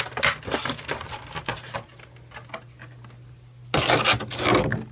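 A cardboard card box being handled and opened: a few sharp clicks and taps, then about a second of tearing packaging about three and a half seconds in.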